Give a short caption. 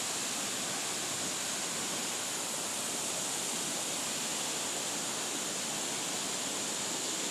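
Mountain river rushing over boulders in whitewater cascades: a loud, steady rush of water.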